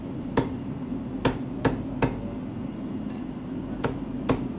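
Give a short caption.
Meat cleaver chopping a raw rabbit carcass on a thick wooden chopping block: about fourteen sharp chops in short runs with brief pauses between. A steady low hum runs underneath.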